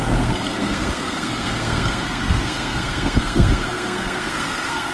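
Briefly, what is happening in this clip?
Farm tractor engines running as tractors carry wrapped silage bales along a gravel track.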